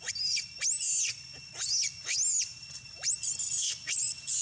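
Young long-tailed macaque giving repeated high-pitched distress screams, each call rising and falling, about one and a half a second.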